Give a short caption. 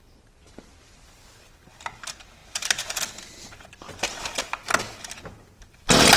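Recoil starter rope of a Stihl FS45C two-stroke string trimmer pulled several times, cranking the engine over for a spark test without it starting.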